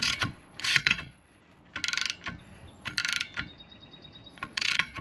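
A 12 mm ratcheting wrench clicking in short bursts about a second apart as it tightens the nut on a TPMS sensor's valve stem.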